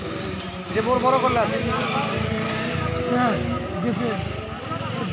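A small commuter motorcycle's engine running at low revs as it is ridden slowly through tight turns, with men's voices talking and calling over it.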